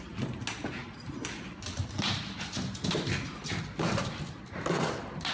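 Small bichon-poodle dog scampering on a hard floor: irregular clicking and scuffing of claws and paws, with a couple of louder knocks and scrapes.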